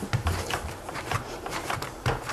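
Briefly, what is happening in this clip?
Hands patting and shaping a three-pound lump of soft clay on a work table: faint scattered rustles and pats.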